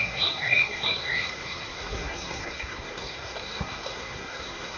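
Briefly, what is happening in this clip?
Steady rush of running water, with a bird chirping over it.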